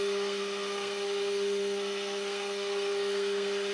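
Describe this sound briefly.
Milling machine copy-milling a metal mould cavity with a torus end mill.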